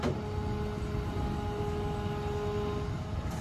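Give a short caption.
Recycling collection truck's engine running to power its hydraulic crane, a steady rumble with a steady tone over it, as the crane's grapple lifts a bulk bag of recyclables.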